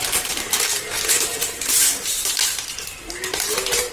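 Foil trading-card pack wrapper crinkling in the hands as it is pulled open and crumpled, a run of soft irregular crackles.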